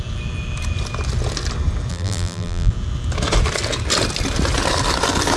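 Rustling, crinkling handling noise with scattered clicks over a low background rumble, busiest for the last couple of seconds with one sharp click a little past the middle.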